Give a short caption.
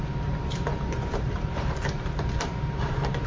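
Foil Pokémon booster packs being handled: light, irregular taps and crinkles as they are picked up and set down in a clear plastic tray, over a steady low hum.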